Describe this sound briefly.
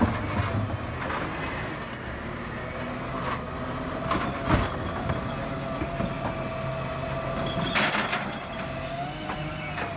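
Side-loading recycling truck at work: the diesel engine runs while the hydraulics whine as the automated arm grabs, lifts and tips wheelie bins.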